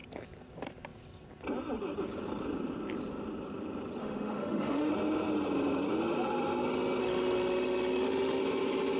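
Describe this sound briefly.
Irregular crunching and scraping on gravel.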